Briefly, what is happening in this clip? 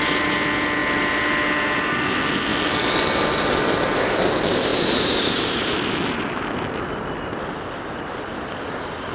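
R-Planes Pioneer FPV model plane's motor and propeller whining steadily in flight, heard from on board with wind noise over the microphone.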